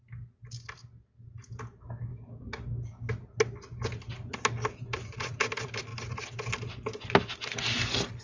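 Irregular small clicks and taps of a screwdriver and fingers against a MacBook Air's aluminium case and hinge as a hinge screw is put in, with a short rustling shuffle near the end as the laptop is shifted. A low steady hum runs underneath.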